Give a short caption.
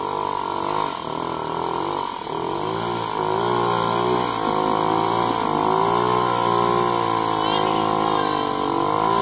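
ATV engine revving up and down over and over, its pitch rising and falling in uneven waves.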